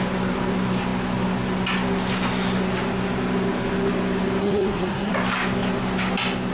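A steady background hum, with a few brief rustles as a two-week-old boxer puppy is handled on a blanket: one about one and a half seconds in and a quick cluster in the second half.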